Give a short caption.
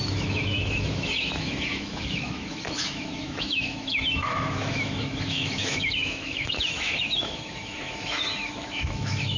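Many small birds chirping continuously, with a faint low hum coming and going underneath.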